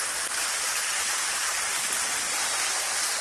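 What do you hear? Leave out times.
Steady rushing and splashing of a small waterfall pouring into the reservoir cove.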